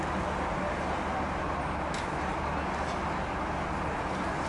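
Dubbed-in outdoor ambience track: a steady, even wash of background noise with a low hum underneath and a few faint clicks scattered through it.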